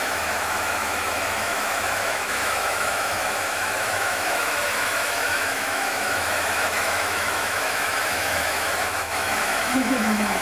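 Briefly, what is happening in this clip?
Handheld hair dryer coming on and blowing steadily, used to dry a wet dog's coat after a bath.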